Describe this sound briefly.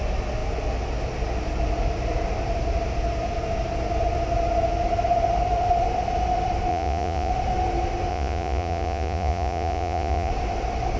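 Taichung MRT Green Line train running between stations, heard from inside the car: a steady rumble of wheels and running noise.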